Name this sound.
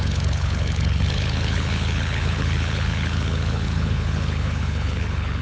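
aircraft engine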